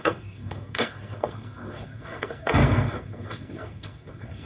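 Small clicks and light knocks of a screwdriver working the screws at the top of a motorcycle's plastic front cover, one sharper click about a second in and a duller thump a little under three seconds in.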